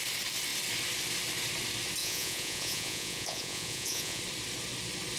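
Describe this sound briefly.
Water sizzling and hissing as it hits a hot stainless steel skillet of broccoli and onions, the sizzle slowly dying down.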